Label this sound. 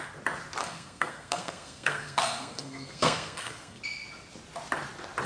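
table tennis ball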